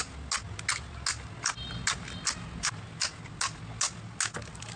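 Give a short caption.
Hands squishing and pressing slime, with crackling and popping from air pockets trapped in it. Dense runs of crackles come first.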